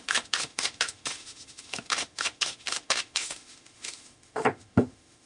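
A deck of tarot cards being shuffled by hand: quick papery slaps of cards, about four a second. They are followed by two heavier thumps near the end.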